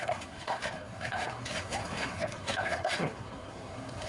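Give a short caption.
Metal parts and tools being handled.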